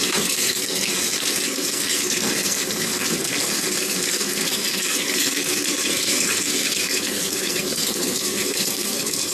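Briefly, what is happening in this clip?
Samsung 7.5 kg top-load washing machine with water running steadily into its tub during the wash cycle.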